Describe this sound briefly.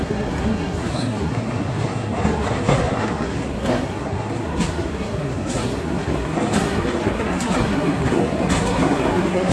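Intermodal freight train of tank containers and semi-trailers on wagons rolling past close by: a steady rumble of the wheels on the rails.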